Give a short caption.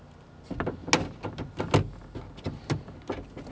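Outer window belt molding on a 2015 Jeep Grand Cherokee door being pried off the door frame with a plastic belt-molding puller and trim stick: irregular sharp clicks and snaps.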